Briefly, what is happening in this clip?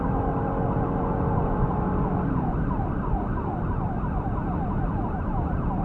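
Emergency vehicle siren in use on a call. It wails in slow rising-and-falling sweeps.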